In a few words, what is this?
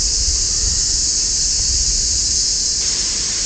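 insects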